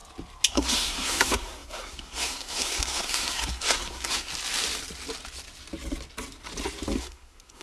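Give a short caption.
A cardboard shipping box being cut open and unpacked: tape slit, flaps and an inner cardboard box opened, packaging and a plastic bag rustling, with several sharp knocks of the boxes on the bench.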